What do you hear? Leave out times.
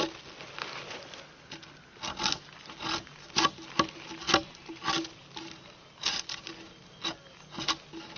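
Bark being scraped off a freshly felled log with a hand tool.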